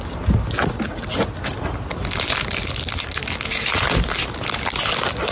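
A 2022 Topps Opening Day baseball card pack's foil wrapper being handled and torn open. It gives off irregular crinkling and crackling, with a few sharp crackles about half a second in and a denser, louder stretch of crinkling in the second half.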